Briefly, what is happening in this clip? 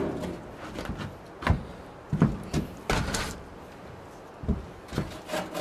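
Parts of a worn gas grill being handled and taken apart for a rebuild.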